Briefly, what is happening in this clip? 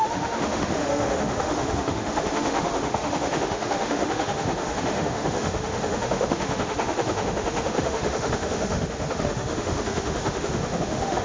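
Steady running noise of a train hauled by two BR Standard Class 9F steam locomotives, heard from an open carriage window: wheels on the rails and rushing air.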